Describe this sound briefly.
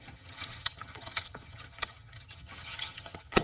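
Blocks of soft pasted gym chalk crushed and crumbled by hand: dry, gritty crunching and crumbling.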